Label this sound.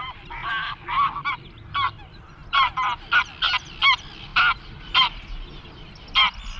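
goose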